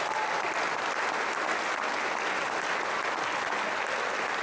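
Audience applauding: a steady round of clapping with individual claps standing out.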